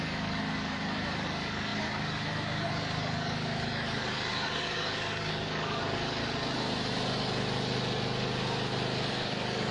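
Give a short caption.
An engine-driven pump running steadily, its pitch shifting slightly a couple of times, under the hiss of disinfectant spraying from a pressure hose.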